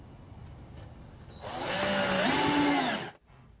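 A cordless drill running into wood for about a second and a half, starting a little more than halfway in; its motor whine steps up in pitch midway, then sinks and cuts off.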